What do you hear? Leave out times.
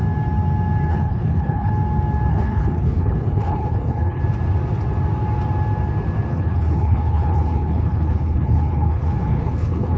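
Steady in-flight cabin noise of a Boeing 787 airliner: a deep rumble of engines and airflow.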